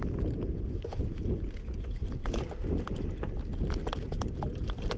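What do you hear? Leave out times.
Mountain bike descending a rough forest dirt trail at speed: heavy wind rumble on the microphone with constant clattering and knocks from the bike over the bumpy ground.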